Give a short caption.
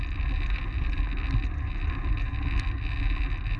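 Steady rush of wind over a bike-mounted action camera's microphone at racing speed on a track bike, with the hum of the tyres and drivetrain underneath. A few sharp ticks stand out.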